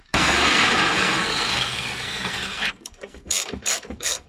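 A Ryobi cordless drill runs for about two and a half seconds, its whine falling in pitch just before it stops. Then a hand ratchet clicks steadily, about five clicks a second, as the winch cover fasteners are worked loose.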